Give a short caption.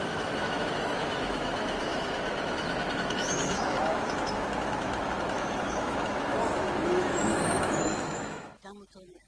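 Steady outdoor town ambience: a dense wash of traffic noise and many voices.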